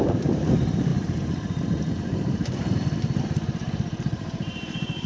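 A vehicle's engine running with a fast low pulsing while on the move. The wind rush on the microphone dies away in the first half-second, and the sound slowly gets quieter.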